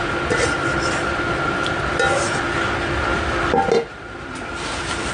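A hand moving through live river shrimp and small fish in a metal basin, with a few light clinks against the basin and a louder pair of knocks near the four-second mark. Steady heavy-rain noise runs underneath and drops away suddenly after the loud knocks.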